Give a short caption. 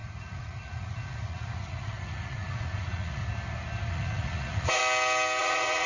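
Locomotive air horn blowing long blasts for the grade crossing as the train approaches.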